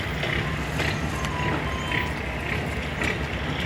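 Steady low engine hum, with a higher-pitched sound repeating about twice a second over it.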